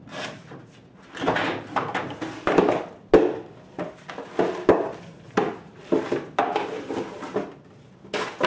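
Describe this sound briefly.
Drywall being scored with a utility knife and snapped into pieces: irregular rasping strokes of the blade across the paper facing, sharp cracks as the gypsum board breaks, and the scrape of broken pieces being handled.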